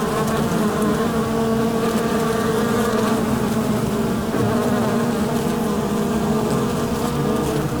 appelboom: bees under a pear tree - KODAMA document
Bees recorded under a pear tree, by Hitoshi Kojo, during the KODAMA residency - September 2009
france, 6 September 2009